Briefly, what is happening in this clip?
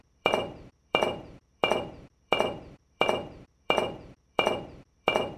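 Ringing, glassy clinks: a quick run of about eight.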